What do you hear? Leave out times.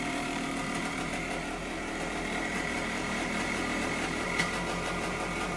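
1975 Harley-Davidson SX250's two-stroke single-cylinder engine idling steadily.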